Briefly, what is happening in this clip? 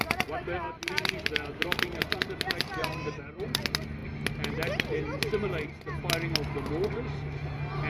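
Sustained small-arms and machine-gun fire from infantry in a simulated assault: rapid, dense bursts of shots with little pause throughout.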